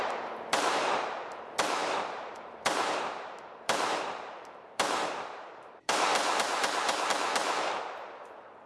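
Beretta 80X Cheetah .380 ACP pistol fired six times at about one-second intervals, then a rapid string of about seven shots, each with a long echoing tail. The pistol cycles every round from an original Beretta Model 84 magazine: it works great.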